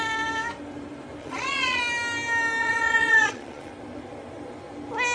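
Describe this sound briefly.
A wet cat in a bathtub meowing.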